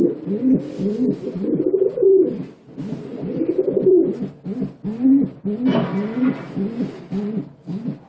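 Several domestic pigeons cooing, their low rising-and-falling coos overlapping without a break. A short burst of rustling noise comes about five and a half seconds in, and a sharp click near the end.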